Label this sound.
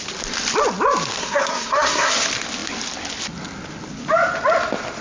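dog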